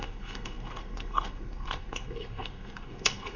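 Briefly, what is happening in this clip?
A person chewing food with wet mouth sounds: a steady run of small lip smacks and clicks.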